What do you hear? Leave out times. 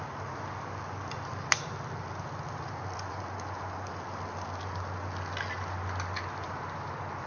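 Small wood fire burning under a grill with a frying pan on it, a steady hiss with scattered crackles, over a steady low hum.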